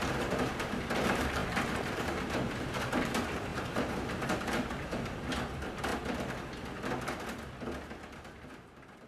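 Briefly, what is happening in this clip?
Outdoor evening ambience under trees.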